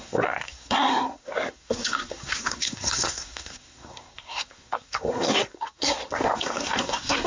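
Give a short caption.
Close-miked eating of spicy malatang: sipping broth from a spoon, slurping and chewing wide glass noodles and soft fillings, with many wet mouth clicks.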